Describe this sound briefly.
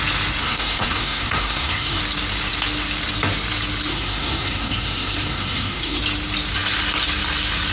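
Spoonfuls of minced veal and cheese patty mixture sizzling as they fry in hot vegetable oil in a frying pan.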